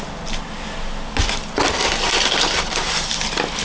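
Rummaging in a cardboard box of packing: two short knocks about one and a half seconds in, then rustling and crinkling as a clear plastic pot is lifted out.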